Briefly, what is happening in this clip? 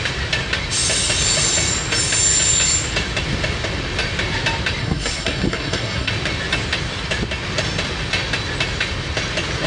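Freight train of tank cars rolling past: a steady low rumble with wheels clicking over rail joints.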